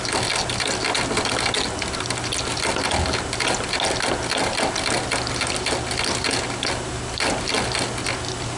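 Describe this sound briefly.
Ferret licking the metal sipper tube of a hanging water bottle while it drinks: fast, irregular clicking from the spout.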